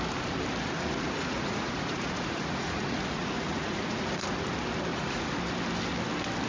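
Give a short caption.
Blended bean sauce simmering in a stainless-steel pan, a steady, soft bubbling patter.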